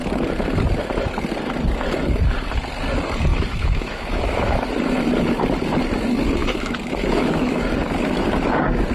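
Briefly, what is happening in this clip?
Mountain bike rolling down a rough dirt trail: tyres on dirt, and the bike rattling and clunking over roots and rocks in many short knocks.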